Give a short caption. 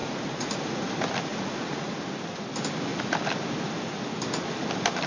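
Computer keyboard keys pressed in scattered single taps and quick pairs, over a steady faint hiss, while a spreadsheet formula is edited to add dollar-sign absolute references.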